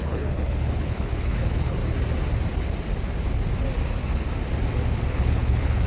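Wind buffeting the microphone as a steady low rumble, over a faint outdoor background hiss. It cuts in suddenly at the very beginning.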